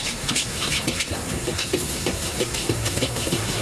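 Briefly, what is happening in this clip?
Metal wok spatula scraping and clanking against a large steel wok as fried rice is stir-fried.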